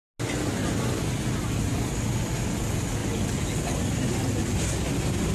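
Steady low rumble of road traffic, with a couple of faint clicks later on. All sound drops out for about half a second near the start.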